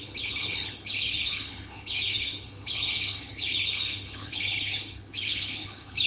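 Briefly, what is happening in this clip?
Budgerigars chirping.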